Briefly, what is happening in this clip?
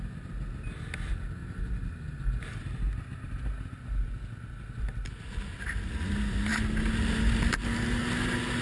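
Ski-Doo Renegade 1200 snowmobile's four-stroke engine heard from the seat.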